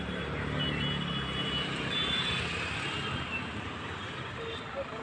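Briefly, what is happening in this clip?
Road traffic on a busy town street.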